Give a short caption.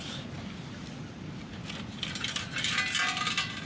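Perforated stainless steel sand scoop digging into beach sand and being shaken, sand rushing and scraping through the metal scoop with light clinks.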